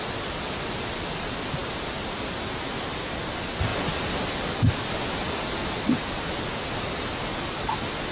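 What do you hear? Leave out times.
Steady hiss of background noise from an open microphone on a video call, with three short low thumps.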